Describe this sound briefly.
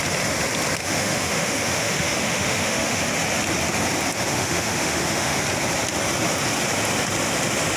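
River rapids pouring over rocks.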